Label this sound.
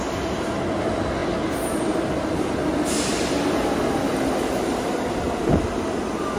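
subway train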